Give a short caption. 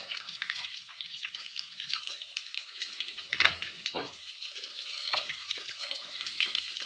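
Spring rolls deep-frying in hot oil in a pan: steady sizzling with many small pops and crackles, plus a few louder knocks from a spatula turning them.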